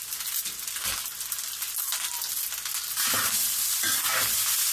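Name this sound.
frying rice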